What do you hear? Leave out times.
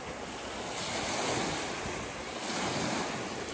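Small sea waves washing up onto a sandy beach, the surf swelling and easing, with wind buffeting the microphone.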